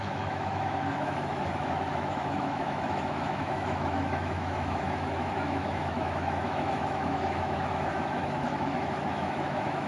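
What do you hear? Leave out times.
Vertical slotting machine cutting the tooth gaps of a large steel spur gear.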